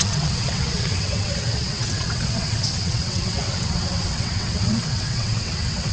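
Steady high-pitched drone of insects over a low rumble.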